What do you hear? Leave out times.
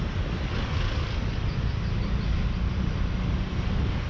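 Motorcycle engine running steadily while riding, with wind noise on the microphone.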